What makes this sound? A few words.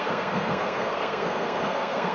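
trail camera recording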